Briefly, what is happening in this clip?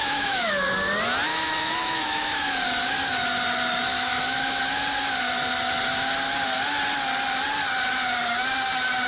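GEPRC Cinelog35 FPV cinewhoop's brushless motors and propellers whining, heard up close from the onboard camera.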